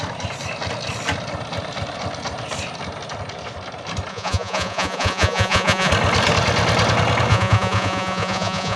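A 12 hp single-cylinder diesel power tiller engine running with a rapid, even knocking beat. About halfway through it speeds up and gets louder as it pulls under load, blowing black smoke.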